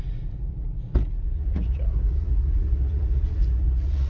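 2020 Shelby GT500's supercharged 5.2-litre V8 idling with a steady low rumble, heard from inside the cabin. About a second in there is a sharp click as the passenger door opens, and after it the deep rumble is louder.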